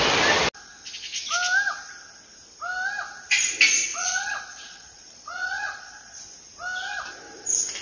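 A steady rushing hiss that cuts off about half a second in, then a bird calling: a short note that rises and levels off, repeated about once a second, over a faint steady high whine.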